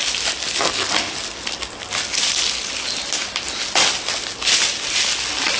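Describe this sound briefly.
Plastic bubble wrap crinkling and rustling as hands unwrap a package, with several sharp crackles along the way.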